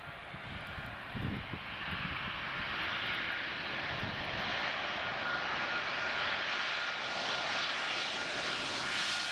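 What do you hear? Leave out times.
Four-engined jumbo jet on final approach, its engine noise growing steadily louder as it closes in, with a thin steady whine above the rushing rumble.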